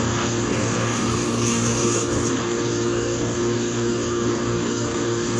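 A motor running steadily: an even, unchanging low drone.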